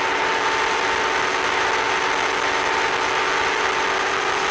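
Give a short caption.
Electric RC plane's motor and propeller running at a steady cruise, a constant whine over a steady hiss of rushing air and noise, with no change in pitch.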